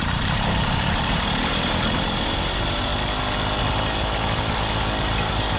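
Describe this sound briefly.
Small engine of a motorized bicycle running as it is ridden over wet dirt and grass.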